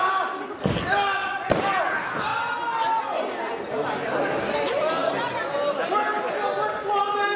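Two heavy slams on a wrestling ring's mat, about half a second in and again just under a second later. Under them runs steady shouting and chatter from a ringside crowd, echoing in a large hall.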